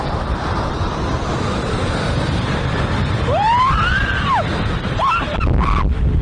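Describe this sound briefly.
Jet airliner's engines spooling up to takeoff thrust: a steady roar with a whine that climbs in pitch.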